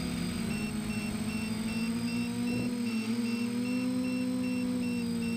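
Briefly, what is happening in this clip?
Multirotor drone's electric motors and propellers humming in flight, heard from the onboard camera.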